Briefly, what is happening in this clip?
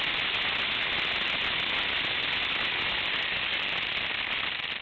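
Radio-controlled car's motor, gears and tyres on pavement, heard up close through the camera riding on the car.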